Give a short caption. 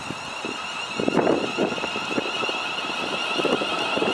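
ScotRail Class 380 (Siemens Desiro) electric multiple unit passing.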